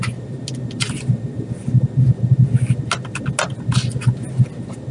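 Scattered clicks and taps as a 2.5-inch SSD in its bracket is slid and pressed into the drive bay of a Lenovo ThinkPad E450 laptop, over a low steady hum.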